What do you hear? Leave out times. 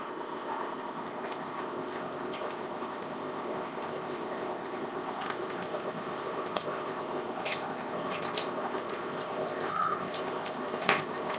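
Pakora batter deep-frying in hot oil in an iron karahi: a steady sizzle with scattered sharp pops, growing slightly louder as more pieces go in, over a steady low hum.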